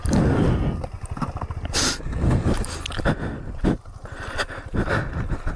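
Footsteps crunching and scuffing over dry grass and loose stones, irregular, over a motorcycle engine running.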